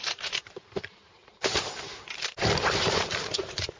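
Two shotgun blasts, sharp and loud, about a second apart near the middle, each fading out over about a second, with small clicks and knocks of the gun being handled around them.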